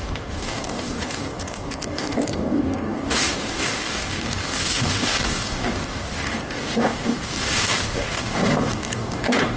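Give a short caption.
Clear plastic bag crinkling and rustling as it is pulled off a tabletop griddle, with a few sharper knocks scattered through.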